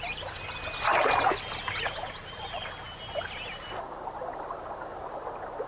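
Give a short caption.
Water splashing in irregular bursts as a black bear wades and snatches salmon in a shallow river.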